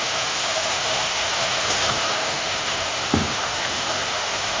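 Sliced onions frying in hot oil in a kadai, a steady sizzle, with a light knock about three seconds in.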